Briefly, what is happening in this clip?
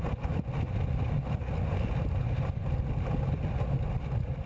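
Wind buffeting an action camera's microphone: a loud, steady low rumble that sets in suddenly and holds throughout.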